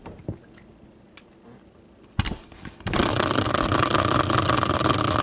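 A few faint clicks, a knock about two and a half seconds in, then a caster wheel spinning freely on its axle with a loud, steady whirr that starts suddenly about three seconds in.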